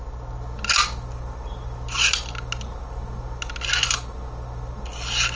Sound effects > Objects / House appliances
FOLYProp-Blue Snowball Microphone PEZ Candy Dispenser Nicholas Judy TDC
A PEZ candy dispenser.
Blue-brand, dispenser, candy, Blue-Snowball, foley, pez